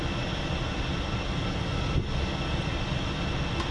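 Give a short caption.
Cockpit noise of an Embraer Phenom 300 taxiing, its twin Pratt & Whitney PW535E turbofans running at low taxi power. There is a steady whine over a low rumble, with a couple of faint bumps from the rolling gear.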